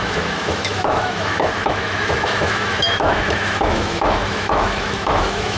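Kitchen utensils knocking and clinking at a food stall as metal spoons scoop seasonings from bowls, a sharp clink about twice a second from about half a second in, over a steady low hum.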